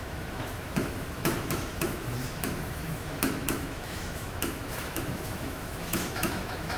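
A stylus tapping and clicking against the glass of an interactive touchscreen display as digits and letters are written. The taps are sharp, irregularly spaced and come about a dozen times.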